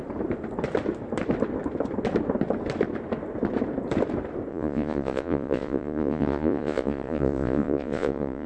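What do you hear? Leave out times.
Many fireworks going off at once: a continuous din of bangs and crackling.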